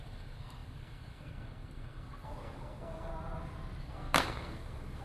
temple fair, Baishatun Matsu Pilgrimage Procession, Firecrackers and fireworks